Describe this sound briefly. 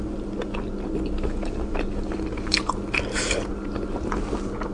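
Close-miked eating of shellfish: biting and wet chewing, with many short sharp mouth clicks.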